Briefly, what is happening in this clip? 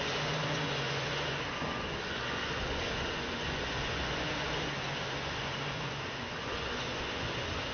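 Heavy mining machinery running steadily: a large power shovel loading a coal-hauling truck, with machine tones that slowly rise and fall in pitch as the load on its motors changes.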